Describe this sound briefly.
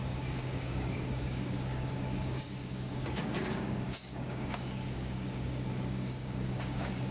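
Maxi jumbo roll tissue rewinding and cutting line running: a steady mechanical machine noise with a low drone.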